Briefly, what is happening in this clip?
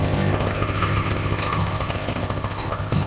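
Small 212cc single-cylinder four-stroke go-kart engine idling steadily, shortly after a cold start, with an even, rapid low chugging of firing pulses.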